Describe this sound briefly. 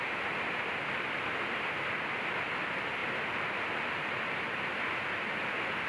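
Waterfall in full flow, water pouring over a rock ledge into a pool: a steady, unbroken rush that never changes.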